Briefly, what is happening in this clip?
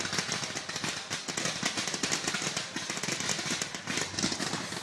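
Fireworks going off: a dense, continuous rattle of crackling and popping.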